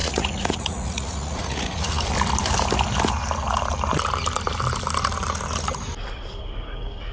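A hot drink poured from a stainless steel vacuum flask into an enamel mug: a splashing stream from about two seconds in, thinning to a few drips near the end.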